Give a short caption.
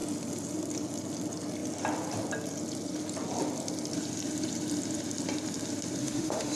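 Diced onions frying in hot oil in a nonstick pot, sizzling steadily while a wooden spatula stirs and scrapes them.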